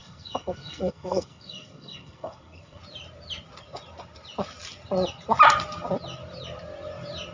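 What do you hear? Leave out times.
Chickens clucking off and on.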